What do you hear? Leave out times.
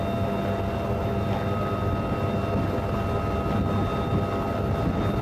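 UH-1Y Huey helicopter's twin turboshaft engines and rotor running on the ground, heard inside the open cabin: a steady rushing noise with a steady turbine whine.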